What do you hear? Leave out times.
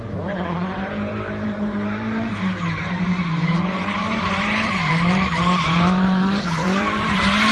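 Drift car's engine held high in the revs.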